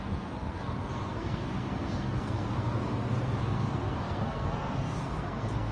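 Steady outdoor city background noise: a constant low hum under an even rushing wash, with no single distinct event.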